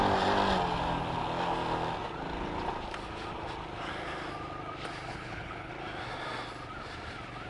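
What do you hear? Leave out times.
Royal Enfield Himalayan's single-cylinder engine running under load on an off-road trail.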